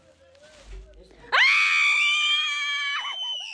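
A young girl screams in fright at being startled: one long, high-pitched scream that starts suddenly about one and a half seconds in and lasts about two seconds.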